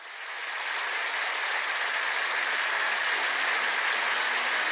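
A steady, even hiss of noise that fades in over the first second and then holds.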